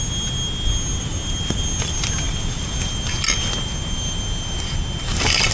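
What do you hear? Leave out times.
Steady high-pitched whine of a forest insect, one thin tone that drops out for moments and returns. Short rustles and clicks of hands working in dry leaf litter come and go over it.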